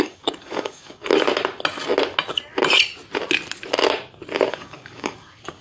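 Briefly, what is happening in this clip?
A person chewing a mouthful of crunchy clay.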